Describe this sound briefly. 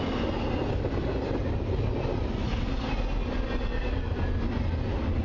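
Double-stack intermodal freight train's container well cars rolling past, steel wheels running steadily on the rails. Faint high-pitched squeals come and go throughout.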